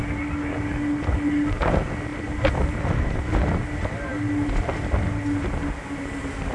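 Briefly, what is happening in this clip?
MV Saaremaa 1 ferry's machinery giving a steady hum that fades in and out, over a low rumble of wind buffeting the microphone.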